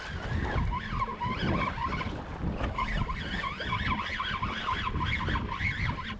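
Spinning reel cranked quickly to retrieve line, a fast rhythmic whirring from about half a second in that stops abruptly near the end, over wind buffeting the microphone.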